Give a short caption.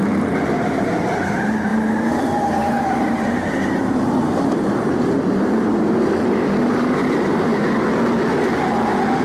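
Several BriSCA F1 stock cars' V8 engines running together as a steady loud din, their pitch rising and falling as the cars go round.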